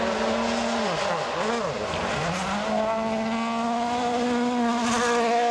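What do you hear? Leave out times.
World Rally Car engines at high revs on gravel stages.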